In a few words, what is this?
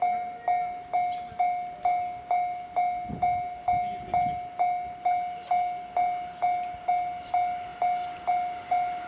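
crossing bell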